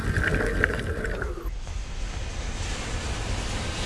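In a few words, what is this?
wind noise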